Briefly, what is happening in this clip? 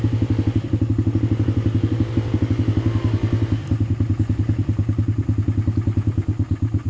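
ATV engine running steadily close by, with an even, rapid chug.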